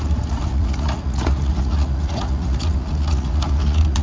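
Screwdriver driving the thick screws of a case fan through the back panel of a computer case into the fan frame. It gives faint, irregular clicks and scrapes.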